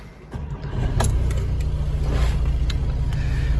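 Volkswagen Sharan's 2.0 TDI diesel engine starting about half a second in and then idling steadily, heard from inside the cabin.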